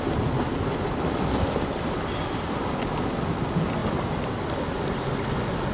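Steady rushing noise of sea waves washing on rocks, mixed with wind buffeting the microphone.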